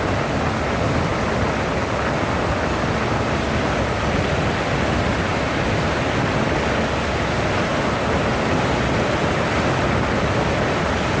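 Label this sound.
wind noise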